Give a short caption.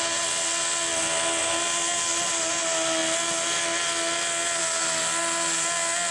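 Garden tractor pulling engine at full throttle dragging a weight-transfer sled.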